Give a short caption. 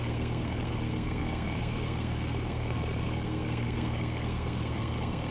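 Light aircraft's piston engine and propeller droning steadily, heard loud inside the cabin.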